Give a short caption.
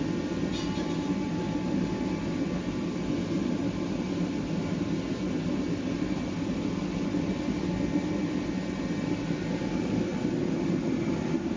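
Master forced-air torpedo heater running steadily: the fan and burner flame make a continuous even rushing noise.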